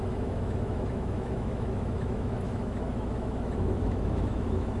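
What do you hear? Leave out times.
Semi-truck diesel engine heard from inside the cab, first idling steadily.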